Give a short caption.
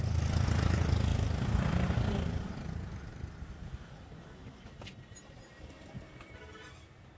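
Motor traffic passing close by in several rising and falling swells.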